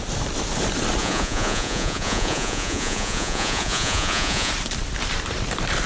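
Continuous rushing hiss of a person butt-sliding down a snowy slope, with wind buffeting the microphone and a few short scrapes about three and a half to five and a half seconds in.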